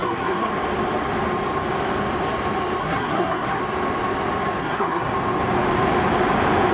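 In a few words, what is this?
drone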